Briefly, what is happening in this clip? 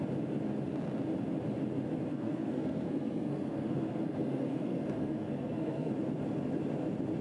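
Steady drone of jet engines and rushing air inside an airliner cabin, heard from a window seat beside the wing during the climb after takeoff. The level holds even, with no changes in pitch.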